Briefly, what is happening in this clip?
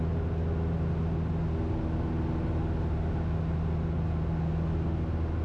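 Cessna 172's piston engine and propeller in flight, a steady low drone heard from inside the cabin.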